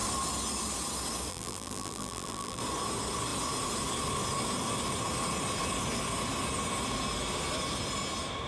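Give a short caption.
Muni Metro light-rail train running on the rails with a steady high wheel squeal over its running noise.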